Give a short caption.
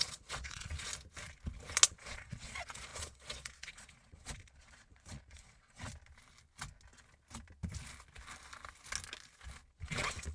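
Hands squeezing and kneading crunchy slime packed with foam beads, making a dense run of crackling, squishing clicks.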